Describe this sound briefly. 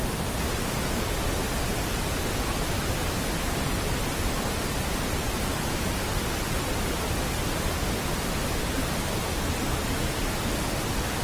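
Steady, even hiss of pink noise, the masking sound of a subliminal affirmation track, with no change in level or texture.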